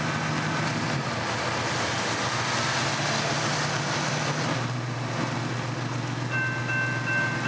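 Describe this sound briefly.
Locomotive air horn on the lead BNSF ES44AC of an approaching coal train, sounding two long blasts.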